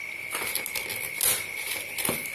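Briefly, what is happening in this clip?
Large cardboard box being opened by hand: flaps pulled apart and packing handled.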